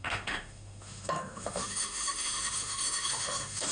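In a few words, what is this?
whisk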